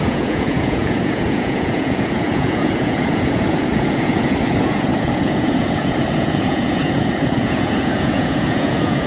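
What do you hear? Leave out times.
Sea surf breaking on a sandy beach: a loud, steady rush of waves with no letup.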